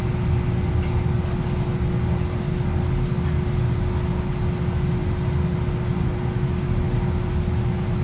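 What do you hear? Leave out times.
AC Infinity inline duct booster fan running steadily: an even rushing of air with a constant hum. It is still running after the furnace's AC blower has shut off, because the duct (61.6°F) has not yet warmed to the temperature controller's 65°F set point.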